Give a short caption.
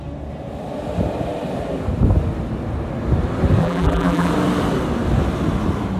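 Kenworth semi truck's diesel engine as the rig drives slowly past.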